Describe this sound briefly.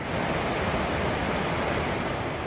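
Rushing water of a mountain waterfall and stream.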